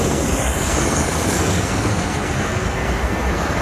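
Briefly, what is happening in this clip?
Jet airliners on final approach passing low overhead, with loud, continuous engine noise and whining tones that fall in pitch as each goes by. First comes an Airbus A320.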